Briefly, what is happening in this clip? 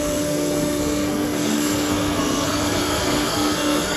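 HT-R3 three-spindle CNC nesting router running, its spindle motors giving a steady whine over the rushing noise of cutting and dust extraction as it routes a door-panel pattern into a wood board.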